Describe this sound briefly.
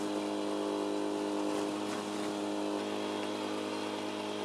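Dometic electric air pump running as it inflates an air tent's beams: a loud, steady motor hum whose pitch shifts in steps several times.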